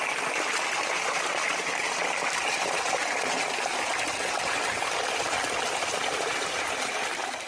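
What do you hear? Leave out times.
Shallow mountain stream rushing and splashing over rocks, steady.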